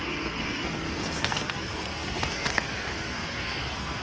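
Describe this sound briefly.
Steady outdoor background noise, an even rumble and hiss without any clear pitched source.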